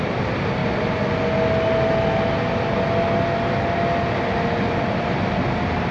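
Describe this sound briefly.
E6-series shinkansen heard from inside the passenger cabin, running with a steady rumble and rush. A faint whine from the traction motors rises slightly in pitch as the train gathers speed.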